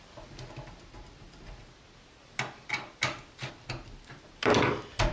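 A screw being driven into the power supply's mounting hole on the back of a steel PC case: a run of light metal clicks and ticks, then a louder knock about four and a half seconds in.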